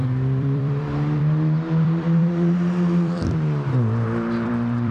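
Ford Fiesta Mk6 accelerating past, its exhaust note climbing slowly, then dropping in pitch as it goes by about three and a half seconds in, and running on steadily as it pulls away.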